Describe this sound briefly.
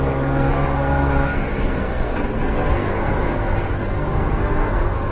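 LML Vespa NV scooter's two-stroke single-cylinder engine running steadily at cruising speed, with wind and road rush.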